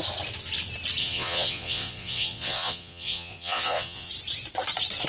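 Metal spatula scraping and knocking against a metal karahi as thick potato filling is stirred and fried, with a few sharp scrapes standing out. Birds chirp in the background.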